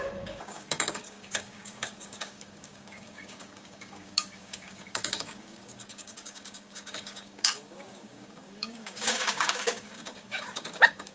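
Metal clicks and knocks of a wrench working the guide bolts of an Opel Antara's front brake caliper, with a quick run of even clicks about five seconds in and a sharp knock near the end.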